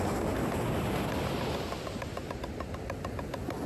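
Wooden drumsticks tapping a rubber practice pad in a quick, even run of light strokes, a paradiddle-diddle sticking (right-left-right-right-left-left, then led from the left). The strokes stand out more in the second half, over a steady low rumble of wind and surf.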